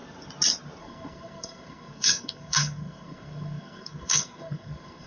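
Wet mouth smacks of someone eating ripe mango, biting and sucking the flesh off the peel: four short, sharp smacks, two of them close together in the middle.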